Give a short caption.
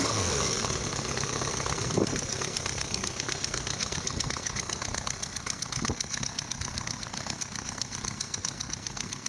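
Suzuki GSX-R1100 inline-four motorcycle engine idling steadily.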